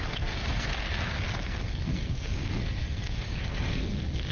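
Steady rumble of air-filled off-road inline skate wheels rolling over a dirt trail, with wind buffeting the microphone.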